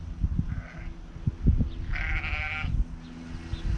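Sheep bleating: a short bleat about a second in, then a longer, louder, quavering bleat about two seconds in, over a low, gusty rumble.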